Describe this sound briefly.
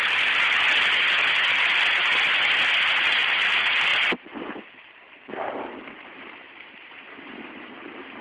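Hail and heavy rain pelting down: a loud, steady hiss.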